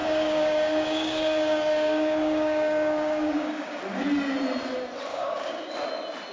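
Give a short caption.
Basketball arena sound.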